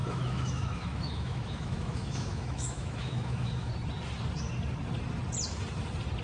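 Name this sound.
bird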